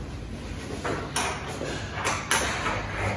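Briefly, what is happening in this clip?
Flat-pack bed parts being handled during assembly.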